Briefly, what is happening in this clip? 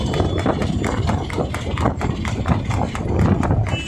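Horse's hooves clip-clopping on asphalt in a quick, even beat as it pulls a two-wheeled tanga cart at a fast pace, over the steady running of a motorcycle engine keeping pace alongside.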